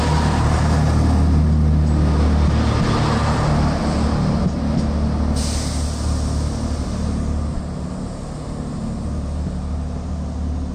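Train's engine running with a steady low drone that fades gradually as it draws away, and a sudden hiss about five seconds in.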